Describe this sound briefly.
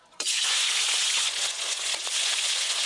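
Whole climbing perch frying in hot oil in an aluminium wok.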